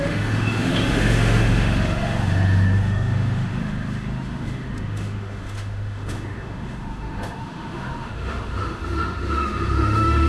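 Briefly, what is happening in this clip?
Street traffic: cars and motorcycles passing one after another, their engine sound swelling and fading several times.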